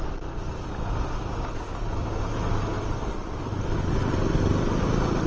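KTM Duke 125's single-cylinder engine running steadily while riding, with a steady rush of wind and road noise over it.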